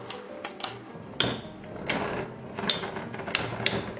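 Two metal spinning tops (Infinity Nado 3) clashing in a plastic battle stadium: irregular sharp clicks and knocks as they strike each other and the arena. The clicks come close together in the first second, then thin out.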